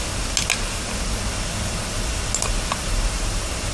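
Computer mouse clicks: a quick pair about half a second in and another pair about two and a half seconds in, over a steady low hum.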